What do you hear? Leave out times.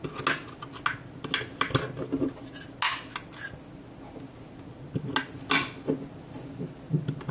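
Batteries being pressed into the spring-loaded bays of a four-slot plastic battery charger: irregular sharp clicks and clacks of the cells snapping against plastic and metal contacts, with light handling rustle.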